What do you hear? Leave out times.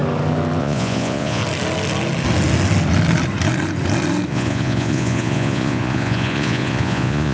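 Lifted mud truck's engine revving hard as it churns through a deep mud hole, its pitch climbing and falling with the throttle.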